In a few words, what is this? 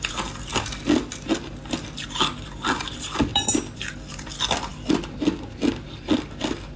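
ice chewing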